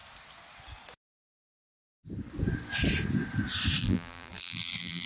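A man breathing out hard three times in quick succession while doing push-ups, each breath a loud hiss, the third longer than the first two. Before them comes a second of dead silence.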